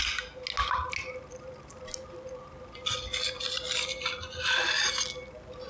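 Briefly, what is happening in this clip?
Raw eggs being beaten in a ceramic bowl.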